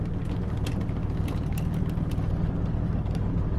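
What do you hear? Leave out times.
Boat engine running steadily under irregular light clicks from a fishing reel as a hooked salmon is reeled in.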